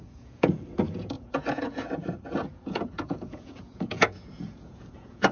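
Plastic door parts being handled and pushed into place inside a car door: scattered knocks, clicks and some rubbing, with the sharpest click about four seconds in and another near the end.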